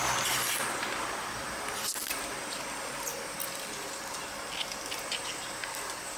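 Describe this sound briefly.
Scattered light clicks and rustles as pepper plant leaves brush against the handheld camera moving through the planter, over a faint steady hiss.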